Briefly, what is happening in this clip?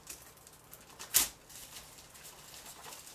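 Clear plastic wrap and foil trading-card packs being torn open and crumpled by gloved hands, in scattered short crackling bursts with quiet gaps between.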